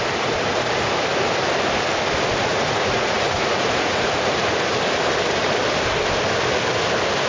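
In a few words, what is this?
rushing noise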